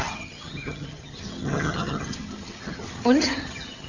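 A horse in its stall gives a short, low snort about two seconds in.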